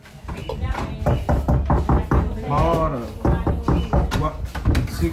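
A bedroom door's handle is worked and the door is opened, making a string of irregular clicks and knocks. Short bits of voices come in about halfway through and again near the end.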